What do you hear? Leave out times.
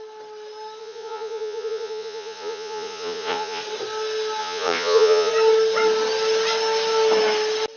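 An electric power tool working wood. Its motor runs with a steady whine while the rough grinding noise swells and eases as it bites.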